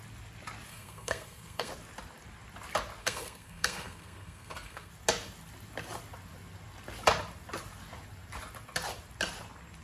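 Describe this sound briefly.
Wooden spatula stirring greens and minced pork in a metal wok.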